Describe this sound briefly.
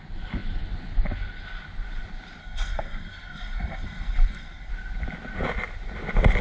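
Soft footsteps and gear rustle from a player moving through a room with a concrete floor.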